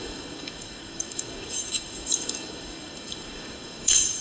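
Small screwdriver working a tiny, snug screw in a vintage Thorens lighter's claw mechanism: faint scrapes and light metal ticks, then one sharp metallic click about four seconds in.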